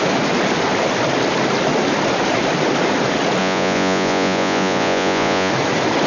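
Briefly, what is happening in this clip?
Running water of a stream spilling over small waterfalls: a steady, even rush with no breaks.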